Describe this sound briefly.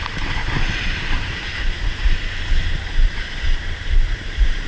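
Wind rumbling over the microphone of a camera worn by a moving skier.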